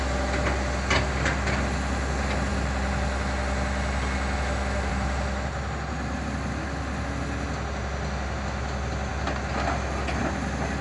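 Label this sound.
excavator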